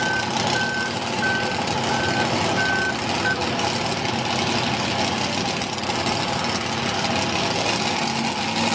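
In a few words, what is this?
reversing beeper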